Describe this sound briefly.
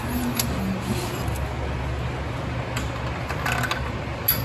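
Sharp metallic clicks from a wrench and hand tools on the timing-chain guide bolts of a 3.2 diesel engine.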